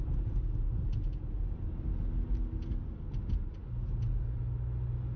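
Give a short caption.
Skoda Kodiaq's 2.0 TDI diesel engine heard from inside the cabin, running steadily while driving, with tyre and road noise over wet pavement. Scattered short clicks and ticks are heard throughout.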